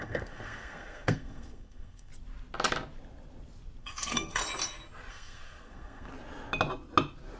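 Brass euro profile lock cylinder being handled, taken out of a vise and set down on a metal pinning tray. A handful of sharp metallic clicks and clinks, with a busier stretch about halfway and two more knocks near the end.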